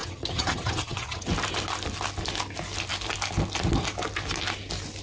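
A gloved hand kneads and squishes wet fish-roe paste in a bowl, mixing it so the salt dissolves. Faint, irregular squelching and crinkling of glove and paste, with a slightly heavier squish about four seconds in.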